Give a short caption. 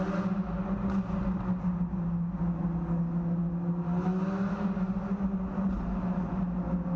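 Lamborghini Gallardo's V10 engine and exhaust heard from inside the cabin, running at a steady cruising note with small rises and dips in pitch.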